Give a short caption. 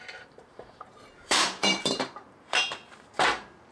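Metal parts of a 1938 Craftsman scroll saw being handled during disassembly.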